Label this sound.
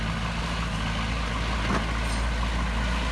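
bulldozer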